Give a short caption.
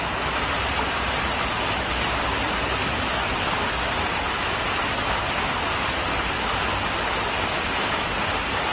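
Tiered fountain with several water jets splashing down into stacked basins and a pool.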